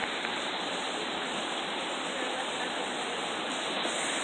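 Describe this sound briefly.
Steady rushing of a waterfall's white water pouring down a smooth rock chute.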